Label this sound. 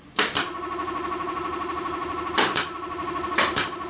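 nail gun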